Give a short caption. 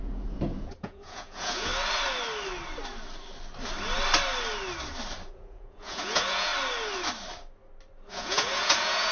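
NutriBullet blender run in six short pulses, blending basil, pine nuts, parmesan and oil into pesto. The motor whine rises as each pulse starts and falls as it stops, and the later pulses run longer.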